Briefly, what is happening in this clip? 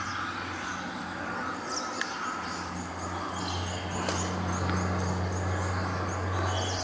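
Outdoor ambience of small birds chirping and trilling on and off throughout.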